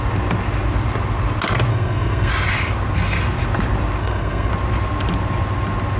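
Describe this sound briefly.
Light clicks and taps of a small automatic watch movement and its metal holder being handled and fitted.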